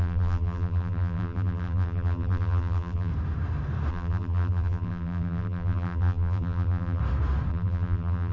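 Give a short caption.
KTM-19 (71-619KT) tram running at a steady speed, heard from inside the car: a steady low rumble of wheels on the rails and running gear, with scattered clicks.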